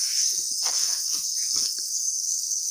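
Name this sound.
insects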